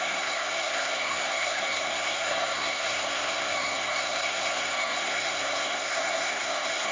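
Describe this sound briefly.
Handheld embossing heat tool running, a steady hiss of blown air with a motor whine, used to heat stamped card panels.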